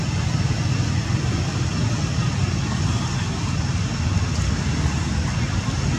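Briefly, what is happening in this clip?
Steady low outdoor rumble with two thin, steady high tones over it; no separate calls or knocks stand out.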